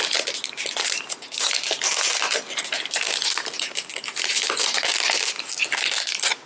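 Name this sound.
wrapping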